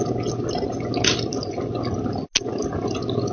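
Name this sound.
cooking pot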